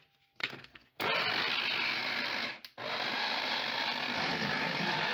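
Electric blender starting up and running, blending pineapple chunks and other ingredients with a little water, after a few clicks of the jar and lid being handled. It cuts out for a moment about a second and a half after starting, then runs on steadily.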